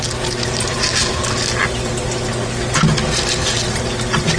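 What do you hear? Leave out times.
Aquarium filter running: water trickling and splashing over a low steady hum.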